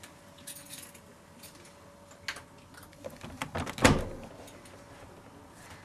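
Keys jingling and clicking at the lock of a uPVC front door, with one loud clunk of the lock or handle about four seconds in, then quieter rustles as the door is opened.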